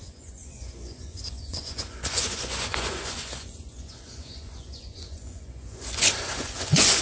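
Footsteps and rustling as someone pushes through dense brush and dry stalks, growing louder in the last couple of seconds with a loud crunch about six and a half seconds in. Faint bird chirps are heard in the quieter first part.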